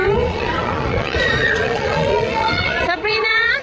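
Children's voices at play: a young girl's high, rising cry at the start, a mix of children's chatter and calls, then a short high shriek that falls in pitch about three seconds in.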